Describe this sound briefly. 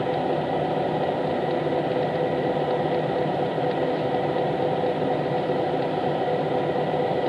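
Highway coach's diesel engine idling while stopped, heard inside the passenger cabin as a steady hum with a faint whine.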